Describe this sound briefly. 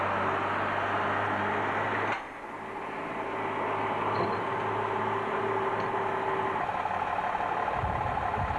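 Heavy vehicle engines running steadily in a truck yard.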